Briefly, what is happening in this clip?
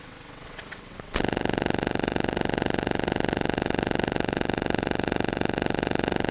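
A loud, steady electrical buzz with many overtones from an early sound-film soundtrack.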